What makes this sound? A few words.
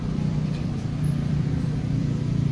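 engine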